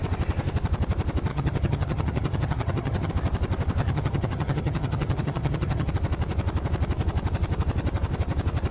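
Helicopter rotor blades beating in a fast, even rhythm.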